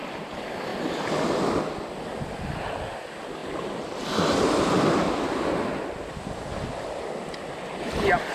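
Small waves breaking and washing up the sand at the shoreline, surging in several swells a few seconds apart.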